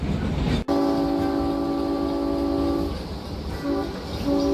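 Locomotive air horn sounding a chord of several tones: a long blast from about a second in, a short blast, then another long blast near the end. This is the train's warning as it comes up to a road crossing.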